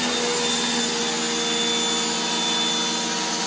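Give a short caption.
Pioneer P1 electric pressure washer's motor and pump running while spraying foam through a foam bottle.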